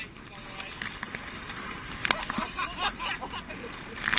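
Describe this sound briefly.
Oars of a coastal rowing boat splashing through choppy water.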